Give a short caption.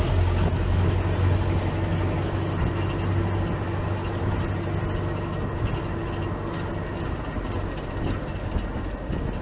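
Motor vehicle engine and road noise: a deep rumble that grows louder and softer several times, with voices in the background.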